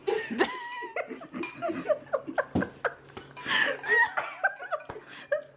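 Laughing and coughing, in short broken bursts, with a few sharp clicks of forks against bowls.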